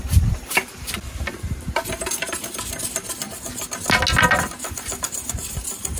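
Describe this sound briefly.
Irregular sharp knocks and taps of bamboo being worked by hand.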